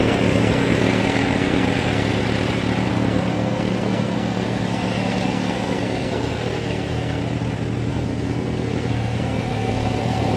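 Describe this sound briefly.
Ogawa XT600 self-propelled flail mower's 420cc single-cylinder OHV engine running steadily as its flail rotor mulches brush and grass.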